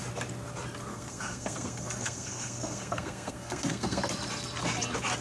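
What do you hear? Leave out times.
Puppies and a larger dog scampering across a wooden deck, their claws and paws making quick irregular clicks and taps on the boards.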